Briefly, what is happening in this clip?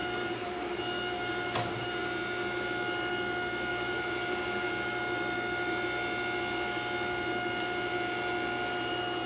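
Hydraulic forging press's pump and motor running with a steady hum and whine, with a couple of short metal knocks as hot steel is handled at the press.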